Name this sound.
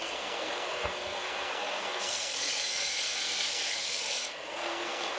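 scraping noise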